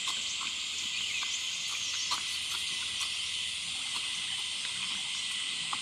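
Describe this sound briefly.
Animals moving about: many quick clicks and knocks over a steady high-pitched drone.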